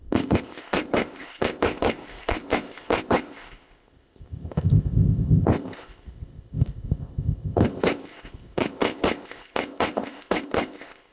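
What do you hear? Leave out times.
Battle Rifle Company BR308, a 12.5-inch AR-10-style short-barrelled rifle in 7.62x51 NATO/.308 with a four-chamber muzzle brake, firing rapid strings of shots, several shots to a string.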